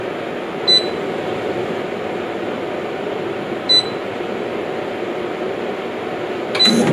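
Corona CW-1622R window air conditioner running in fan mode, beeping twice as it takes remote-control commands about a second and four seconds in. Near the end a click sounds and a steady compressor hum joins the fan: the compressor has kicked in to cool at the lowered 20 °C setting.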